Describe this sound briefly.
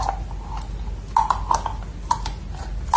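Clear slime being pulled and peeled out of a round plastic pot, giving irregular sticky clicks and pops.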